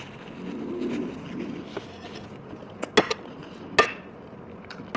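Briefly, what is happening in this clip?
Close-miked eating sounds: chewing and crunching of food with sharp clicks and scrapes of cutlery on a plate.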